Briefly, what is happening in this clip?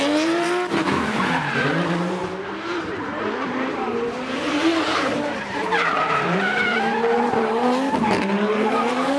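Nissan Cefiro's RB25 straight-six revving up and down hard through a tandem drift, over and over.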